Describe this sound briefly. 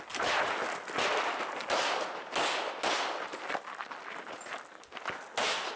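Rapid gunfire from a competitor shooting a practical-shooting stage.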